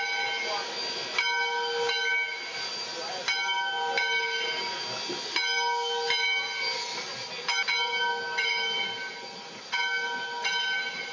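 Full-size steam locomotive's bell ringing over the hiss of escaping steam. The strikes come in pairs about every two seconds, each ringing out and fading, and grow fainter toward the end.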